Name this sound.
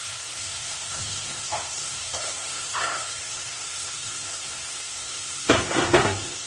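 frying food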